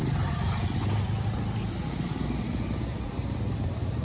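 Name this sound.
vehicle engine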